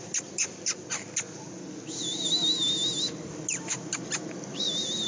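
Puppies squeaking and whining: a quick run of short high squeaks, then a long wavering whine, a few more squeaks, and another wavering whine near the end.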